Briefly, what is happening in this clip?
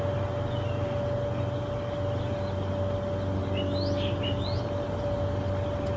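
Wild birds calling: a few short, high chirps.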